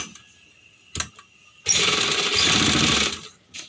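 Domestic sewing machine stitching through cotton fabric in one run of about a second and a half in the middle. Sharp clicks come before it and just after it.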